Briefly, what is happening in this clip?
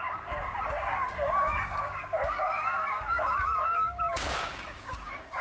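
A pack of short-haired black-and-tan Segugio Italiano hounds giving tongue in full cry on a hare's trail: many overlapping wavering bays and yelps.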